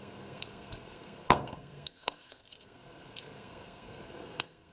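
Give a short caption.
Metal spoon scraping butter out of a steel bowl and into bread dough in a plastic mixing bowl: scattered short scrapes and clicks.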